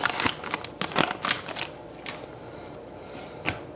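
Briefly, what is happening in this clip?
Trading card pack wrapper torn open and crinkled.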